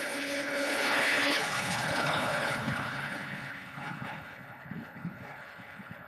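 Lynx Rave 670 snowcross snowmobile's two-stroke engine held at high revs with a steady note. About a second and a half in the throttle closes, and the engine sound drops away and fades.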